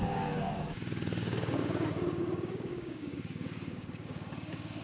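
Snowmobile engine running with a rapid firing pulse. The sound changes abruptly about half a second in, then slowly fades.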